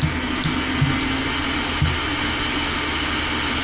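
A few faint, sharp clicks of a computer mouse, about five in the first two seconds, each with a soft thump, over a steady low room hum.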